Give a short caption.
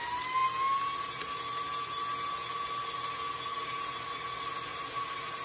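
Electric tilt-head stand mixer running, its flat beater working a thick butter-and-sugar batter.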